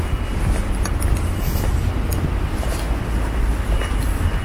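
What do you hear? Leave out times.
A car passing on the road beside the pavement.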